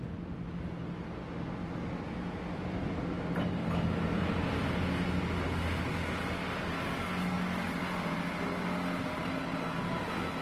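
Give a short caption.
Diesel train passing through: its engine drones.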